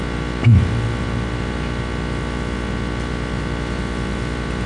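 Steady electrical hum from the sound system, with one brief low thump with a quick downward sweep in pitch less than a second in.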